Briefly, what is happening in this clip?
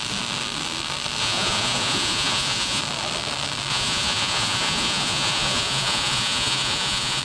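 Electric arc welding on steel plate: a steady hiss and crackle of the welding arc.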